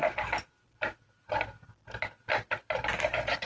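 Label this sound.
cat toy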